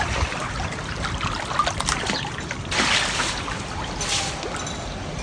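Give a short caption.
Pool water splashing and sloshing as swimmers kick and paddle, in irregular bursts.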